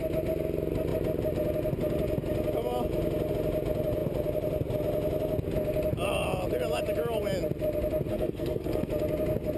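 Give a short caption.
Go-kart engine running steadily at speed, heard from onboard the kart.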